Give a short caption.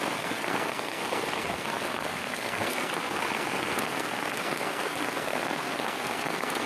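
Rain falling steadily on a concrete rooftop and on standing floodwater, a constant even hiss with no breaks.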